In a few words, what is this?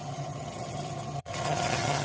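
grinding machine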